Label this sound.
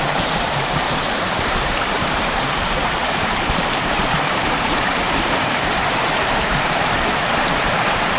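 stream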